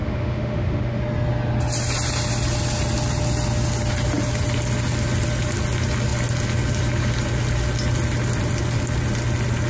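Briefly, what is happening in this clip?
A Takis-crusted mozzarella stick frying in a shallow pan of hot oil.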